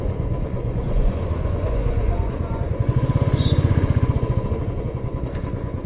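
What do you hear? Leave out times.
Royal Enfield Bullet 350 Classic's single-cylinder engine running at low road speed with a steady thumping beat.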